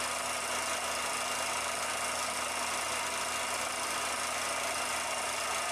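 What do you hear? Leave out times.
A steady, unchanging machine-like hum over an even hiss, with no distinct events.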